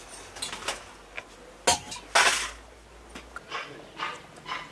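Steel kitchen utensils clinking: a spoon knocking against a steel plate and bowl, with two sharp clinks about half a second apart a little before halfway, followed by a few softer brief sounds.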